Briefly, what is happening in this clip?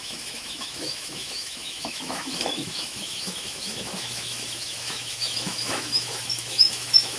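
A crowded brood of ducklings peeping.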